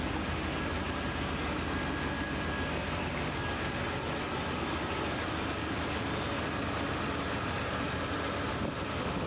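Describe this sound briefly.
The engine of a 1981 Chevrolet Silverado pickup idling steadily, a constant low rumble.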